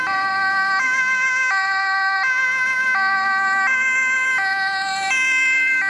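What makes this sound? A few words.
fire engine siren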